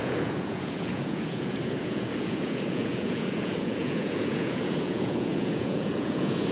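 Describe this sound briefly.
Ocean surf washing in over the sand, a steady rush of water noise, with wind on the microphone.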